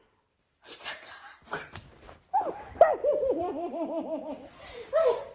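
Excited, high-pitched laughter in quick repeated pulses, after about a second of quiet and a couple of sharp breaths. It is a reaction of joy at happy news.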